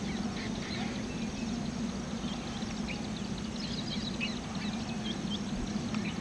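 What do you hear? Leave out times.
Open farm-field ambience: a steady low hum under scattered high animal chirps and short trills.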